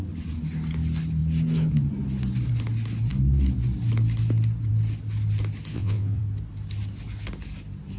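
Knitting needles and yarn being worked by hand: light clicks and ticks of the metal needles with soft rustling of the yarn. A low hum sits underneath.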